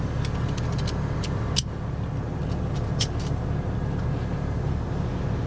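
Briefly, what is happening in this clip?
Heavy truck's diesel engine idling steadily, a low even drone, with a few sharp metallic clicks now and then from the ratchet strap and underlift hardware being handled.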